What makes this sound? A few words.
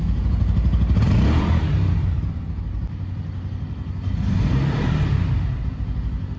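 motorcycle engine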